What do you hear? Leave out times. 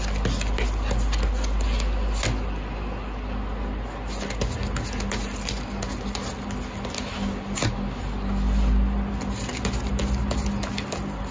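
Tarot cards being handled and dealt one at a time onto a tabletop, heard as scattered soft clicks and paper rustles at irregular intervals. A low, steady hum runs underneath.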